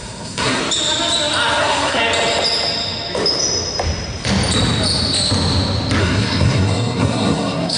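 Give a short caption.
A basketball bouncing on a wooden gym floor, with sneakers squeaking in short high squeals and players' voices calling out, in a large echoing hall.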